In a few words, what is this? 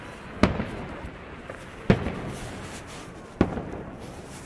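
fireworks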